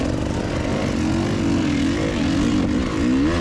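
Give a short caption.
Dirt bike engine running under load on a forest trail, its pitch rising and falling over and over as the throttle is opened and closed.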